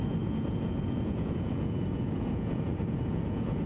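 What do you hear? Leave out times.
Cabin noise inside a McDonnell Douglas MD-80-series jet airliner on approach.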